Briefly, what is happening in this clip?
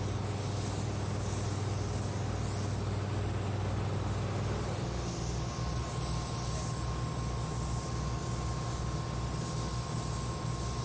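Demolition-site ambience.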